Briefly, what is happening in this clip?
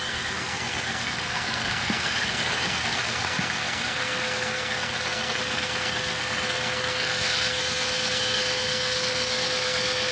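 Three-cylinder LEGO vacuum engine running steadily on vacuum-cleaner suction: a fast, even clatter of plastic pistons, crankshafts and gears, over the constant hum of the vacuum cleaner driving it.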